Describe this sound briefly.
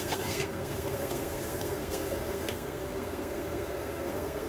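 A metal spatula scrapes and pushes fried rice around an aluminium wok in continuous rasping strokes, over a steady noise underneath.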